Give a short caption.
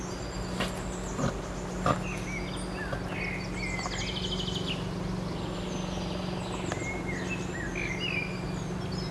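Several songbirds singing in short, varied phrases throughout, over a steady low hum.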